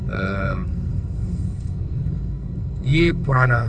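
Steady low rumble of a car moving slowly, heard from inside the cabin. A short drawn-out voice call comes about half a second in, and another voice calls out near the end.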